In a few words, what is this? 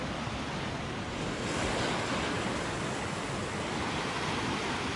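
ocean waves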